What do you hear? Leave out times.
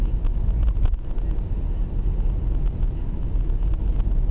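Steady low rumble of engine and road noise inside a moving Mercedes-Benz car's cabin, picked up by a dashboard camera while cruising.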